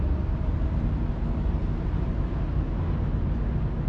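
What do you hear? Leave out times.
Steady downtown street traffic noise: cars passing with a continuous low rumble of engines and tyres.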